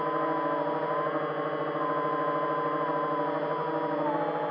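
Electric motor and propeller of an RC flying wing running at steady cruise throttle, heard from the onboard camera: a steady whine whose pitch drifts slightly and dips about four seconds in.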